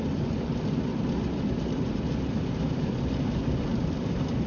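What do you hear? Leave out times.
Automatic car wash heard from inside the car: rotating brushes and water spray scrub and pour over the windscreen and body in a steady rush.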